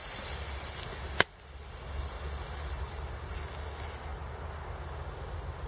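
Pork shashlik sizzling on metal skewers over hot charcoal. Beer poured onto the meat and coals brings a brief louder hiss just after the start. Two sharp metal clicks come as the skewers are turned, about a second and a second in.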